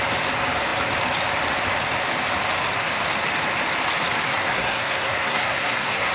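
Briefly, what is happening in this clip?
HO scale model freight cars rolling past on track: a steady, high-pitched rolling rattle of small wheels on rail.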